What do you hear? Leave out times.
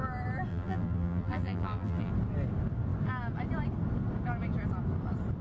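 Steady road and engine rumble inside the cabin of a moving car, with voices talking over it at intervals.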